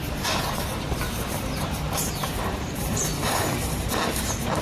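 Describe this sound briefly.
Gas welding torch on a motorcycle silencer pipe giving a faint steady hiss, with scattered sharp clicks, while birds call faintly, including crow-like calls.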